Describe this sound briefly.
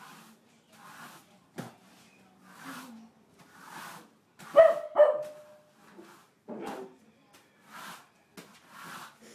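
A puppy barking at a broom.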